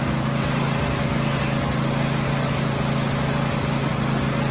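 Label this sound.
lawn mower engine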